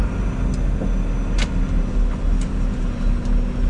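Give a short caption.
Diesel engine of an Iveco Stralis truck running steadily at low speed, heard from inside the cab while the truck is reversed into a parking spot.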